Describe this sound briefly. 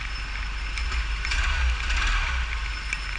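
Go-kart engine running as the kart is driven on a wet track, getting louder and dropping back several times, under a heavy low rumble and the hiss of rain and water spray on the onboard camera.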